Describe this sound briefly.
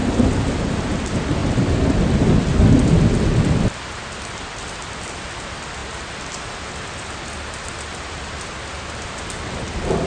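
Steady rain with rolling thunder.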